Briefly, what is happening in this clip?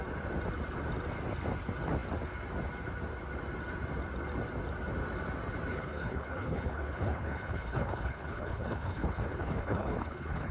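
Steady noise of a moving road vehicle heard from inside: engine running and tyres on a rough dirt road, with a low rumble and a faint engine hum.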